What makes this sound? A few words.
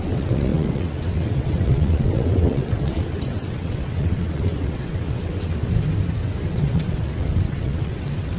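thunderstorm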